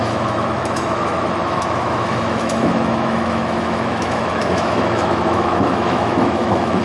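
Steady background rumble with a faint hum, then a few dull thuds near the end as a horse's hooves strike soft arena dirt when it breaks into a lope.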